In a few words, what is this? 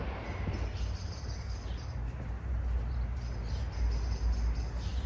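rural ambience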